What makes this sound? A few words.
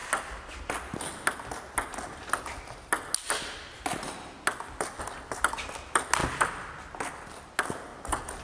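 table tennis ball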